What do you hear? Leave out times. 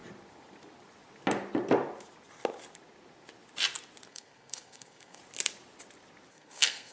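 A shrink-wrapped iPhone 7 cardboard box being handled and turned over: scattered sharp taps, clicks and crinkles of the box and its plastic film.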